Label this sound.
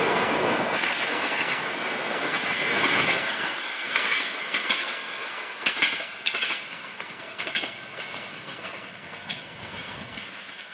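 passenger train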